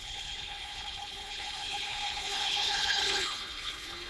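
Water-cooled brushless RC speedboat running flat out: a steady high electric-motor whine with a hiss that grows louder for about three seconds. The pitch then drops steeply about three and a half seconds in and climbs again near the end.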